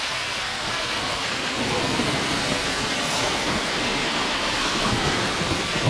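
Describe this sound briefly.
Rain falling steadily throughout.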